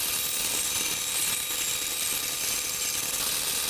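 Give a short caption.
Steady hiss, strongest in the high range.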